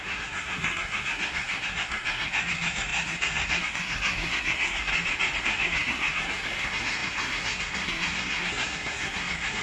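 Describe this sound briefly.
Puffing Billy narrow-gauge steam locomotive standing at the station, giving off a steady hiss of steam.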